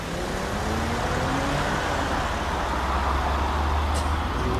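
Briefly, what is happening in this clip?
Mercedes-Benz S63 AMG Coupe's twin-turbo V8 accelerating, its engine note rising in pitch.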